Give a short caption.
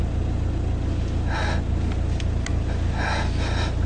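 A car engine's steady low hum heard inside the cabin.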